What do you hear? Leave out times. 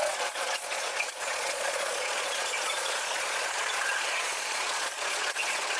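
Freight train's hopper cars rolling past over a grade crossing.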